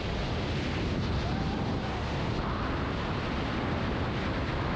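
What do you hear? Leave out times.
Freefall wind rushing over the camera microphone during a tandem skydive: a loud, steady roar of wind noise.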